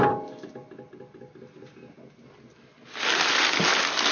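A knock against a stainless steel sink that rings on and dies away over about two seconds. About three seconds in, crumpled newspaper packing starts rustling and crinkling as a hand digs through a cardboard box.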